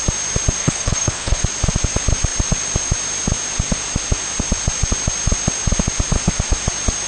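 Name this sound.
electrical static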